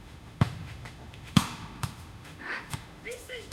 kids playing football in a fenced area. comeniuzplatz, friederichshain, berlin. recorded with zoom 4hn - normalized.
the weather is beautiful.